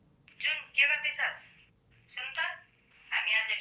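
A woman's voice on the other end of a phone call, heard thin and narrow through the telephone line, speaking in short phrases from about half a second in.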